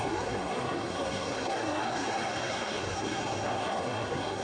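A large metal lathe working a big steel hydraulic cylinder sleeve: a steady machining noise with faint high whine tones running through it.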